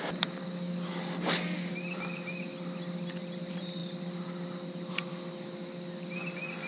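Small boat's electric trolling motor humming steadily, with a few sharp clicks and a bird chirping a short run of notes twice.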